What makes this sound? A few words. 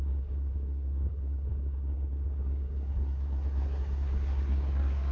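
music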